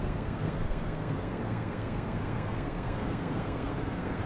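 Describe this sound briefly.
City street traffic noise.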